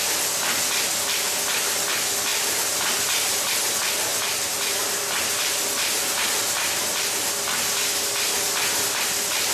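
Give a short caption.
Servo-driven Norpak HSi high-speed envelope inserter running: a steady mechanical clatter of rapid, regular clicks over a hiss and a steady hum.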